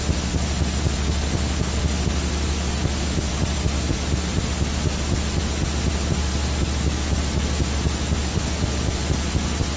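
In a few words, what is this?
electrical hum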